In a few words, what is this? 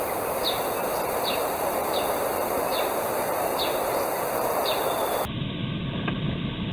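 bird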